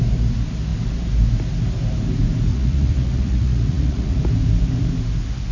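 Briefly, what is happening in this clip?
Low, steady background rumble and hum of room tone.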